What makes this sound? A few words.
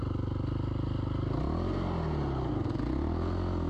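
ATV engine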